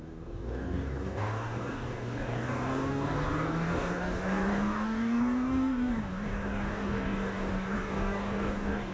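Motorcycle engine heard from the rider's seat while riding, its pitch rising steadily for several seconds as it pulls away, then dipping slightly and holding steady, over wind and road noise.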